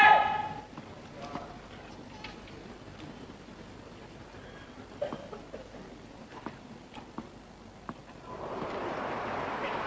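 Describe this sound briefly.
Tennis rally.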